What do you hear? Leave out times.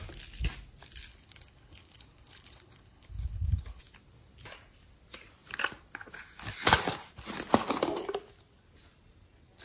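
Thin clear plastic piping bag crinkling and rustling as it is handled and squeezed to push soft clay out, in irregular bursts with short quiet gaps.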